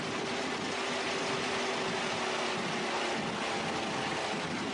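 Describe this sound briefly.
Car engine idling.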